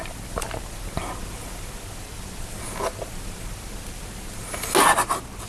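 Light handling noises at a hobby workbench: soft rustles and small taps as fingers work a small part and handle a plastic model car body, with one sharp, louder click near the end.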